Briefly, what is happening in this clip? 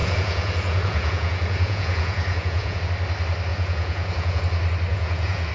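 Locomotive-hauled passenger train running away along the track.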